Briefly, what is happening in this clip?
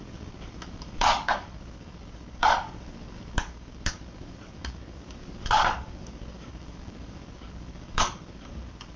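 Die-cast model Ford 12M giving way under a bare foot pressing on its roof: about a dozen sharp, irregular cracks and snaps, some in quick pairs.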